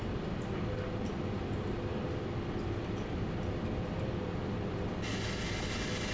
Skladiščna ulica, Sežana, Slovenija - Train stop and departure
Regional Train Trieste IT- Ljubljana SLO, Train Station Sežana At 9: 57.
Recorded with ZOOM H5 and LOM Uši Pro, Olson Wing array. Best with headphones.
Upravna enota Sežana, Slovenija, 1 February 2020